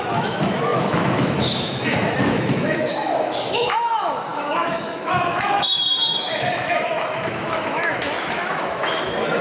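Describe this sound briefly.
Basketball game sounds in a large gym with a loud, echoing room: a ball bouncing on the hardwood floor and sneakers on the court, over steady crowd and player voices.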